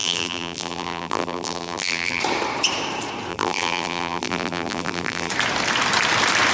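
Tennis rally on an indoor hard court: the ball is struck by rackets and bounces about once a second, with short squeaks of players' shoes on the court surface. Near the end a crowd's applause swells and cuts off suddenly.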